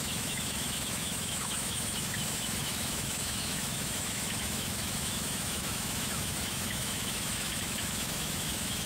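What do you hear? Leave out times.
Steady outdoor field ambience: a continuous high, thin insect drone over a low, steady rumble, with a few faint scattered calls.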